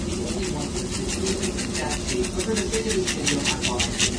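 Seasoning shaken from a spice shaker onto food: quick, even rattling shakes, about six a second, getting louder toward the end.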